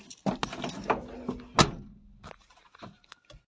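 Knocks and clunks of someone climbing into and settling in a Tata Ace mini-truck's cab, with the loudest thunk about two seconds in and a few lighter taps after.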